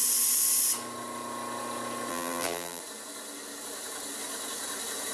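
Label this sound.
electric motor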